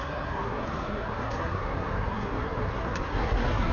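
Steady city traffic noise, an even rumble and hiss that grows louder near the end.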